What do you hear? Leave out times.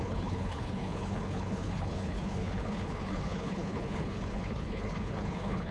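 Auto-rickshaw's small engine running steadily as the three-wheeler drives along, heard from the passenger seat inside the open cabin.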